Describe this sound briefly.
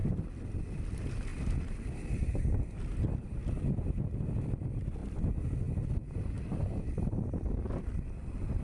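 Wind buffeting the microphone of a gimbal-mounted GoPro on a mountain bike descending a dirt trail at speed, over a steady rumble of tyres on loose ground, with the bike clattering and knocking on the rough surface.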